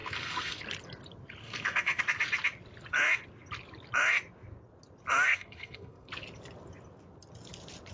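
Loud duck quacking: a quick run of about nine short notes, then three longer quacks about a second apart, each dropping slightly in pitch.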